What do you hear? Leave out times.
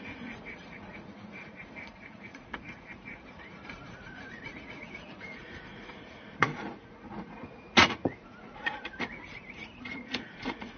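Toothbrush bristles scrubbing the bare circuit board of a graphics card in quick, soft strokes.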